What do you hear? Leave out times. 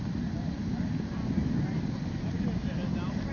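Steady low rumble of wind on the microphone mixed with the noise of vehicles driving slowly past through a parking lot.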